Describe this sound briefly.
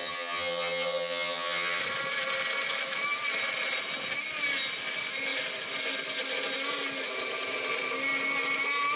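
Handheld electric stone cutter with a diamond blade cutting through a granite slab.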